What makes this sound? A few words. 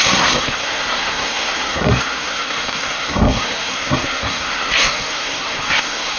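vacuum cleaner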